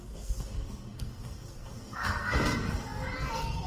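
A young child's voice calling out about two seconds in, with a single thud of a child landing a jump in the middle of it.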